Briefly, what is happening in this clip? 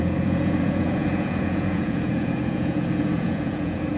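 A wheel loader's diesel engine running as it clears snow.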